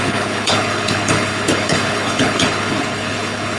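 A handful of faint, irregularly spaced clicks over the first three seconds, the first the sharpest, then only faint room hiss.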